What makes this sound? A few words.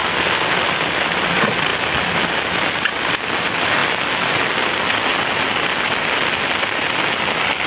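rain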